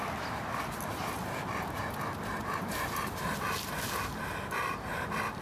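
A dog panting rhythmically, about three breaths a second, with one stronger breath near the end.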